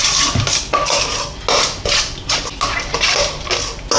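A metal spoon stirring a wet paste-like marinade in a stainless steel mixing bowl, with repeated scraping strokes and clinks against the bowl's sides.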